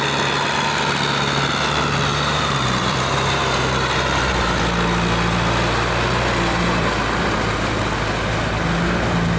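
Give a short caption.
Kubota tractor's diesel engine running steadily under load while its rear rotary tiller churns through flooded rice-paddy mud, with water splashing.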